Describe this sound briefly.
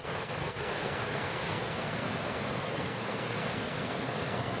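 Steady rushing noise of flowing river water.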